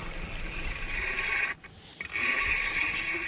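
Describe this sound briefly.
Spinning reel cranked quickly.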